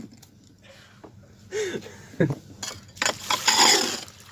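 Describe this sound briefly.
A few scrapes and knocks of a small trowel in dry soil.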